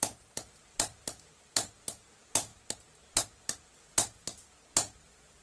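A hammer striking a metal pipe held over a table fan's new shaft, driving the rotor back into place on it. About a dozen sharp blows come in pairs, a heavier strike then a lighter one, with the last blow near the end.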